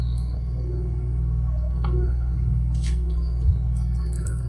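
Room tone: a steady low hum, with a few faint ticks and short high chirps scattered through it.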